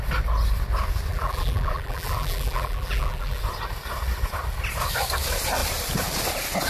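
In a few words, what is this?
dog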